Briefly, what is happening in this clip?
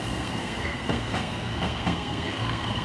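JR West 225 series electric train pulling out and accelerating past, its traction motors whining in several slowly rising tones over the rumble and clatter of the wheels.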